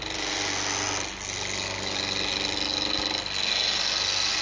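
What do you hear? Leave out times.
Homemade wood lathe running while a chisel roughs a square teak block into a cylinder.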